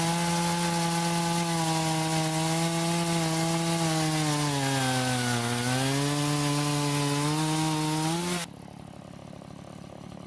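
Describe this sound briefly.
Stihl MS 170 chainsaw, a small two-stroke, at full throttle cutting through a log, its pitch sagging as the chain bites into the wood. It drops back to idle.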